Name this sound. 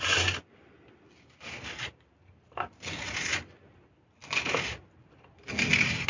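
onion slicing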